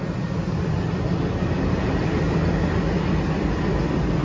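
Diesel locomotive engine running close by: a steady low rumble with a faint high whine, growing slightly louder.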